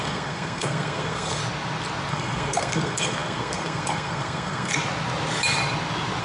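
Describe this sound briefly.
Metal fork clinking and tapping against a glass bowl while noodles are stirred and twirled: scattered sharp clinks, a few ringing briefly.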